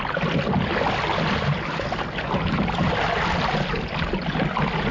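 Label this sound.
frogs, paddling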